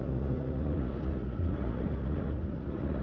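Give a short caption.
Car driving along a gravel lane, heard from inside the cabin: a steady rumble of engine and tyres, with faint engine tones.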